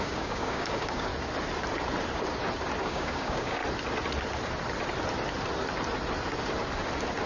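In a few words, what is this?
rain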